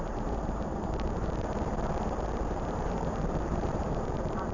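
Helicopter flying low past, its rotor and turbine noise loud and steady, with a fast, even rotor chop.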